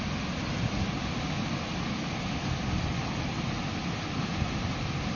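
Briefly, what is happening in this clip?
Waterfall pouring into a plunge pool close by: a loud, steady rush of falling water that does not change.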